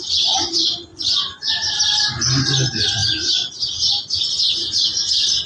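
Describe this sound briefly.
Dawn chorus of many small birds chirping densely in rapid, overlapping bouts.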